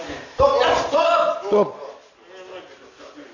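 A man's voice calling out loudly for about a second, starting with a sudden onset near the start, followed by quieter voices and a single sharp knock or slap just before the end.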